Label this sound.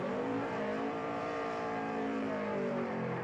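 car engine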